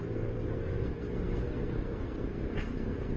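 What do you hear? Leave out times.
Honda Ruckus scooter's 49 cc four-stroke single running steadily under throttle as it climbs a dirt-road hill.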